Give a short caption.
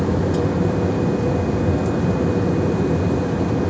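Jet airliner cabin noise in cruise, heard from inside the cabin: the engines and airflow making a steady, low, even drone with a constant hum running through it.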